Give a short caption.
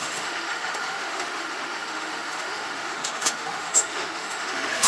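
Irregular clicks and knocks.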